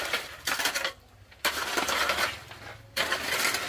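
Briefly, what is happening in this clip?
Metal hoe blade pushing and dragging wet concrete across a floor.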